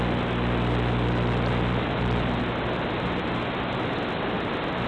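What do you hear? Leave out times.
Steady loud hiss and low buzz of static from an analog FPV video link's audio channel, recorded through the goggles' DVR; the buzzing tones fade in and out while the hiss stays constant.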